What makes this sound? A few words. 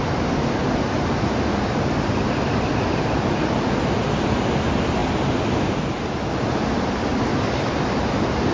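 ocean surf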